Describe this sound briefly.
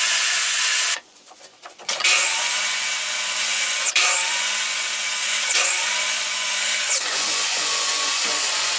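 Jobsite table saw running and ripping poplar boards.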